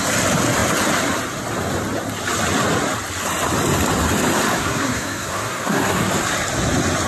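Small sea waves breaking and washing up onto a sandy shore, swelling and easing every second or two, with wind on the microphone.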